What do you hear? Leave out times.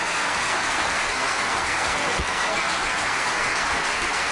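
A small crowd of a few dozen people applauding, steady clapping that holds throughout.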